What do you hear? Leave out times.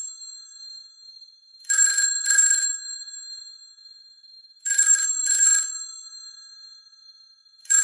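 500 series telephone's twin-gong bell ringer ringing in a double-ring cadence.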